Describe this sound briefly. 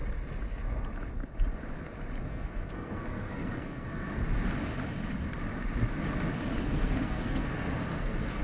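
Salomon skis sliding and scraping over packed snow in a steady downhill run, with wind buffeting the helmet camera's microphone as a continuous low rumble.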